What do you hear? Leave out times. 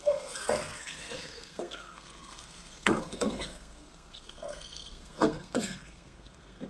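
Squid frying in a pan and being turned over with a metal turner, which clinks against the pan several times over a light sizzle.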